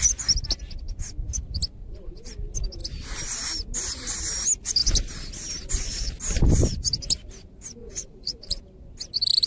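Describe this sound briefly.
Flycatcher nestlings begging in the nest: bouts of thin, high-pitched chittering, starting and stopping several times. About four loud thumps stand out over the calls.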